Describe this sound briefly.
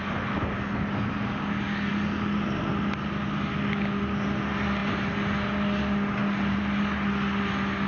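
Claas Jaguar 870 self-propelled forage harvester at work, picking up and chopping grass and blowing it into a trailer.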